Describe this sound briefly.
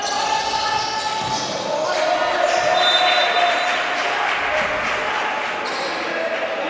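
Basketball dribbled on a hardwood court during live play, with indistinct voices of players and people courtside echoing in a large sports hall.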